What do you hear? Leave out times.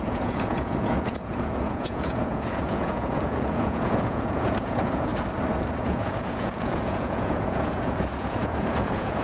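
Cabin noise of a JAL Airbus A350-1000 on the ground before takeoff, heard from a window seat: the Rolls-Royce Trent XWB-97 engines and the rolling of the airframe make a steady rumble with a faint steady hum.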